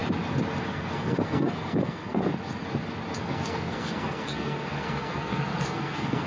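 A few short, dull thumps about one and a half seconds in as a large mahi-mahi is handled and lifted on the boat's deck, over a steady rumble of the boat and wind.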